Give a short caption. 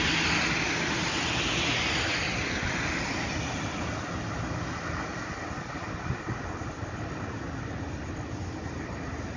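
Steady road traffic noise.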